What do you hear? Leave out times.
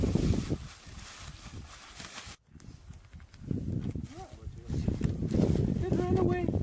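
Rustling and crinkling of a foil rescue blanket being handled close to the microphone, in dense, irregular bursts. After a cut, quieter rustling continues with brief indistinct voices.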